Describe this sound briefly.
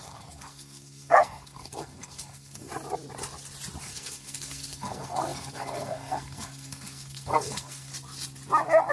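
A Bullmastiff and a Cane Corso playing rough, giving play growls and short barks in scattered bursts.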